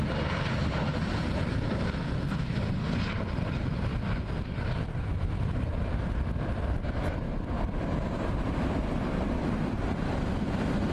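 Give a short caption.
Jet airliner engines running loud and steady at takeoff power: a Boeing 737-500's CFM56 turbofans on the takeoff roll and climb-out.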